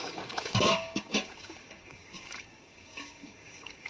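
Water splashing in a shallow pond as fish jump against a hauled drag net: one loud splash about a second in, then a few smaller splashes.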